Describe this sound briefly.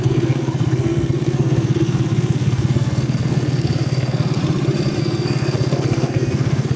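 Small engine, motorcycle type, running steadily while under way, with a low hum that holds at a fairly even pitch throughout.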